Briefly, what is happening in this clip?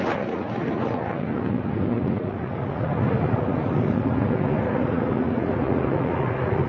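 JF-17 Thunder fighter's single Klimov RD-93 turbofan roaring overhead in a display pass.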